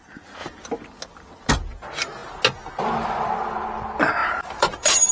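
Knocks and metallic clanks of hands and tools working in a Daihatsu Hijet's under-seat engine bay, around its supercharger belt drive. A loud thump comes about two seconds in, a steady rush lasts about a second in the middle, and a few sharp metal clinks come near the end.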